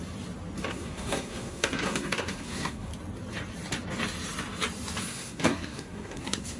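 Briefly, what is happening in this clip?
A paper textbook being handled and its pages leafed through: irregular rustling of paper with a few sharp taps and knocks.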